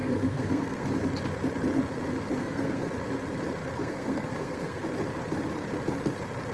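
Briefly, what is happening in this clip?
Steady low background hum with a faint, indistinct murmur underneath and no distinct events.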